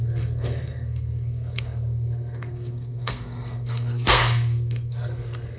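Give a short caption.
Battery management circuit board being pried up off the double-sided tape that holds it to a battery pack's cells: scattered clicks and taps.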